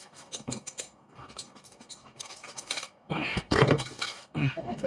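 Chopsticks clicking and scraping against a porcelain bowl as the last noodles are picked out: many quick light clinks, then a louder burst of noise about three and a half seconds in.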